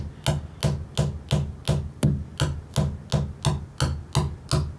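A hammer tapping a green plastic wall plug into a hole drilled in brick, about fourteen quick, evenly spaced strikes at roughly three a second, stopping near the end, driving the plug in until it comes to a stop.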